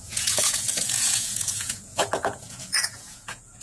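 Sand being poured into a cut plastic bottle: a hiss of falling grains for about two seconds, then a few sharp clicks and knocks.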